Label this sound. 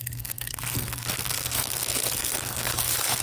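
crinkling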